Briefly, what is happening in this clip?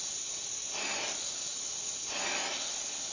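Gas brazing torch flame hissing steadily against a copper pipe joint during silver brazing.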